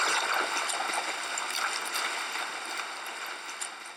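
Open-water swimmers splashing and churning the water, loudest at first and fading away.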